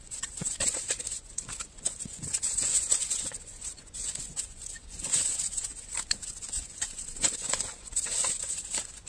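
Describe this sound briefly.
Paper strips rustling and crinkling as they are lifted, folded back and laid down by hand, in irregular crisp bursts with occasional sharp taps.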